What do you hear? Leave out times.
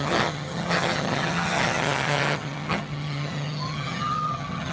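Two monster truck engines revving hard as the trucks race off. The pitch climbs and falls again and again with throttle and shifts, with short dips in between.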